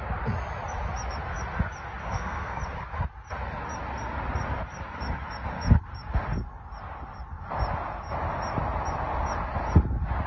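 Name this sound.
bird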